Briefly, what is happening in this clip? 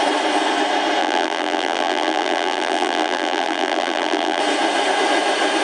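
Small metal lathe running under power while a turning tool cuts a steel Morse-taper blank: a steady whine from the motor and gear drive over the hiss of the cut.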